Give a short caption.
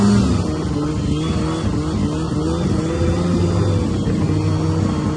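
An engine approaches, grows louder and passes close by, its pitch dropping as it goes past.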